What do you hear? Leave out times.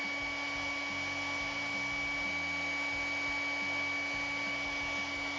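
Handheld hair dryer running steadily: an even fan hiss with a constant whine on top. It is heating the plastic of stacked action figures to soften their joints so that hands, arms and boots can be popped off.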